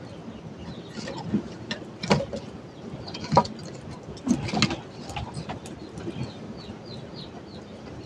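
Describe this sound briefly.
Scattered knocks and clicks of firewood and sticks being handled at a small wood fire in a stone hearth.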